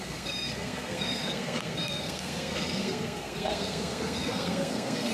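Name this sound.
reversing alarm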